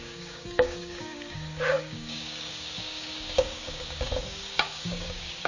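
Pickled takana mustard greens frying in sesame oil in a nonstick pan, stirred with a wooden spatula, with several sharp knocks. Cut green peppers go into the hot oil partway through, and the sizzle grows louder from about two and a half seconds in.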